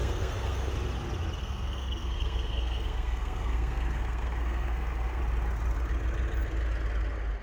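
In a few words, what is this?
dump truck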